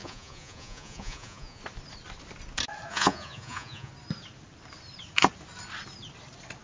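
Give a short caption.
A knife chopping onion and bok choy on a wooden chopping board, with clinks of a steel tray, heard as scattered sharp knocks at an uneven pace.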